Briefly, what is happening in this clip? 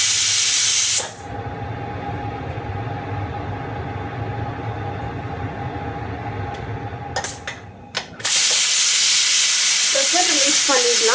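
Stovetop pressure cooker on a gas burner venting steam through its weight valve: long loud hisses with a quieter rumbling stretch between them.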